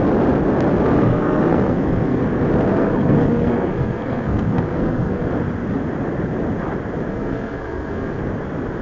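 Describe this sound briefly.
Steady loud rushing noise of wind buffeting the microphone, with road rumble, from a camera riding on a moving bicycle.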